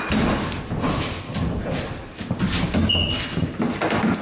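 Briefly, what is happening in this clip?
Repeated metal clanks and knocks of a Polaris Ranger 500's dump-bed tailgate being forced open and shut.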